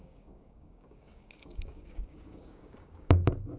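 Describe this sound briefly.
Ratchet wrench clicking in quick runs as bolts are tightened on a boat's steering helm bracket.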